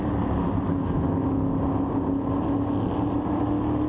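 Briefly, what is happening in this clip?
Asphalt modified race car's V8 engine heard onboard at racing speed, pitch climbing under throttle along the straights and dropping as it lifts off.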